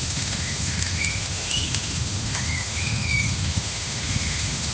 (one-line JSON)
{"title": "Park Sanssouci, Potsdam - fence with plastic flaps", "date": "2014-06-01 17:58:00", "description": "A fence with hundreds of plastic scraps attached to it. the flaps making a gentle crunching, sizzling sound in the wind.", "latitude": "52.40", "longitude": "13.03", "altitude": "31", "timezone": "Europe/Berlin"}